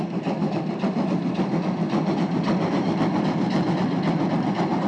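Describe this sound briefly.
Dubbed recording of a full-size steam-hauled freight train running.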